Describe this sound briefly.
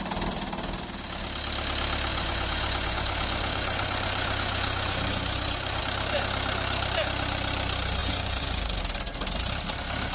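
Mahindra 575 DI tractor's four-cylinder diesel engine idling steadily.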